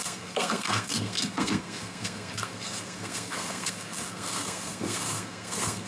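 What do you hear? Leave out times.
Household objects being handled and set down.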